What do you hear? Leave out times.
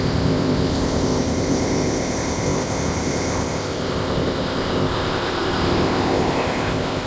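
Heavy surf breaking and washing around the wader, a steady loud rush, with wind buffeting the microphone.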